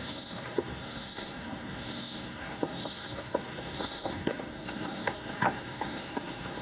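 Small scattered clicks and ticks of screws being hand-driven into the plastic brush cover of an upright vacuum cleaner. Under them an insect chirps in steady hissing pulses about once a second.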